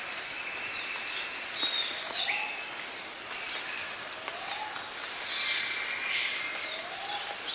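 Morning bird chorus in Queensland highland rainforest, with several birds calling over a steady background hiss. A short rising call repeats every second or two among thin high whistles, and a sharp high note sounds about halfway through.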